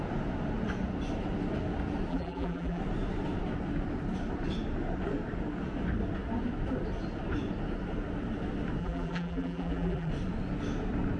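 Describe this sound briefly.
Interior of an R160 subway car running through the tunnel: steady rumble of wheels on rail.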